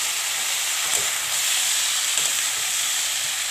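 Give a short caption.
Cauliflower frying in hot oil in a pan, a steady sizzle, with a few sharp clinks of a cooking utensil against the pan.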